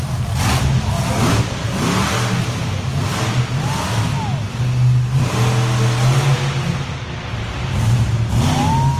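Monster truck engines revving hard in repeated surges over a steady low drone. A high whine rises, holds and falls with the revs three times: at the start, about three and a half seconds in, and near the end.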